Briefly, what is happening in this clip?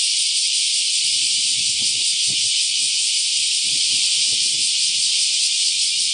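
Dense summer chorus of bear cicadas (kumazemi).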